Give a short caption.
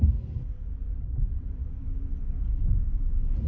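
Low rumble of a car's cabin while driving, road and engine noise, with a few soft low thumps.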